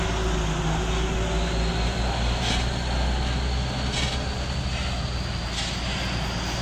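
Diesel engine of a tanker semi-truck running with a steady low drone as it pulls away, mixed with tyre and traffic noise from cars passing close by. The drone fades a little toward the end.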